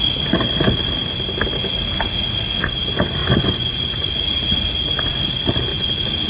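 Steady high-pitched insect drone, with about nine short clicks and taps scattered through it.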